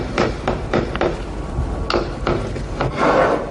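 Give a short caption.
Small hand tool working a carved, gilded wooden piece.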